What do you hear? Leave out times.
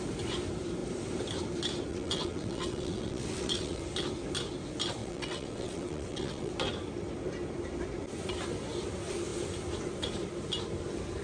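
Fried noodles sizzling in a wok over a gas flame. A long metal ladle clanks and scrapes against the wok again and again as the cook tosses them.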